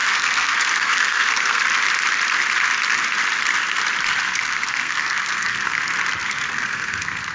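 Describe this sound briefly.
Large audience applauding steadily.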